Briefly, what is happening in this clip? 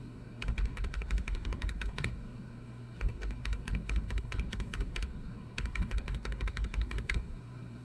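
A NovelKeys Cream linear keyboard switch lubed with Krytox 205g0 being pressed rapidly over and over under an NP profile keycap on an IDOBAO ID80 board: four runs of quick keystroke clacks with short pauses between. The thick lube gives it a deeper, smooth, dampened sound.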